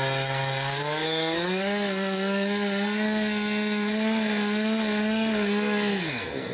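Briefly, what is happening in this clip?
Husqvarna 359 two-stroke chainsaw at full throttle cutting through a log.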